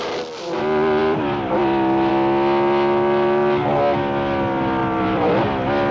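A 1960s racing car engine running hard at high revs. Its note holds steady, dips sharply and climbs back twice, about one and five seconds in.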